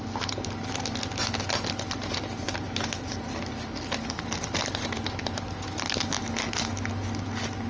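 Plastic wrapping crinkling and crackling as fingers pick it open to free a small LED bulb, with the sharpest crackles about five and a half to six and a half seconds in.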